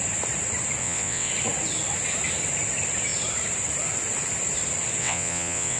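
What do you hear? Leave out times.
A steady, high-pitched insect drone.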